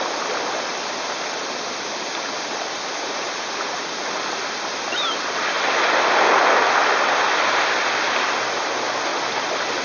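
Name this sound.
waves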